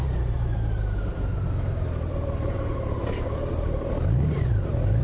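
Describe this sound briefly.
Touring motorcycle engine running under way, its pitch rising and falling over and over as the bike speeds up, slows and changes gear, over a steady rush of road and wind noise.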